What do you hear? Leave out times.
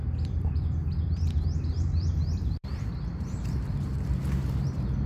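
Forest ambience with rows of short, high bird chirps repeating over a steady background noise.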